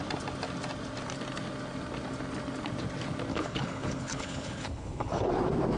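A hand screwdriver turning a screw that fastens an anchoring hook to a plastic blade guard: a quick, steady run of small clicks and creaks. About five seconds in it stops, and a louder, brief bump of the plastic guard being handled follows.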